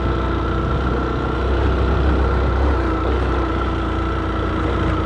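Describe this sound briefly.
Motorcycle engine running steadily while riding, its pitch wavering a little with the throttle.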